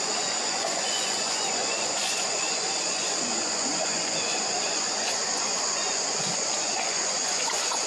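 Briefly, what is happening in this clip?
Steady, high-pitched chorus of insects, two high tones held without a break, with a few faint clicks.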